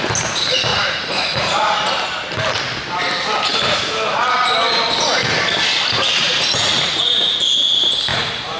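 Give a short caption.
Indoor basketball game in a gym: a basketball bouncing on the hardwood, with players' voices echoing around the hall.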